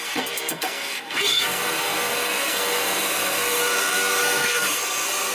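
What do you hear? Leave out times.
Tormach CNC lathe cutting bar stock under coolant: a steady spindle whine mixed with cutting noise.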